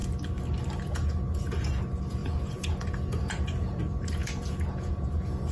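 Silicone spatula stirring a thick mix of rum-soaked raisins and condensed milk in a stainless steel saucepan: faint, irregular soft clicks and scrapes against the pot, over a steady low hum.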